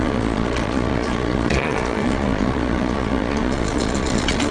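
A Maltese puppy eating dry kibble from a bowl: small wet chewing and crunching sounds over a low steady hum, with one sharp click about one and a half seconds in.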